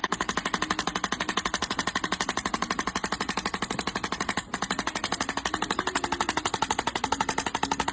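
Electric chiropractic adjusting instrument firing a rapid, even train of clicking taps against a dog's back, about a dozen a second, with one brief break about halfway through.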